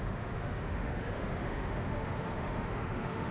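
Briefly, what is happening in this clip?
Steady cabin noise of a car cruising at motorway speed.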